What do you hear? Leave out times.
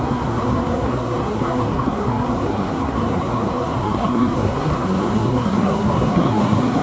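Articulated Volvo 7900A city bus driving slowly past, its engine running steadily.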